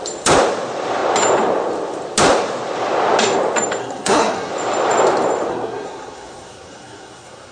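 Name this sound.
pistol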